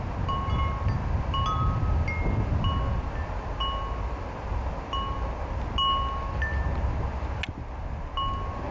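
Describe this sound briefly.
Tubular wind chime of long metal tubes struck irregularly by the breeze, ringing out scattered notes at several pitches, with wind rumbling on the microphone.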